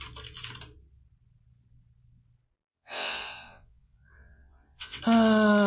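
A short run of computer keyboard clicks, then a breathy exhale about two and a half seconds in. Near the end comes a man's drawn-out voiced sigh, falling slightly in pitch and the loudest sound here.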